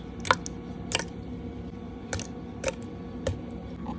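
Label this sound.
blender jar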